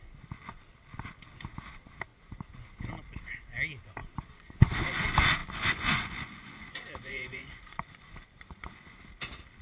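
Knocks and clatter as a horse is walked into a metal starting-gate stall, heard close on a chest-worn camera. About four and a half seconds in, a sharp knock opens a loud burst of rattling and rubbing that lasts a second or two; faint voices are in the background.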